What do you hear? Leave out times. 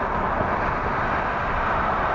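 A car driving at highway speed, its steady tyre and road noise running evenly with engine hum underneath.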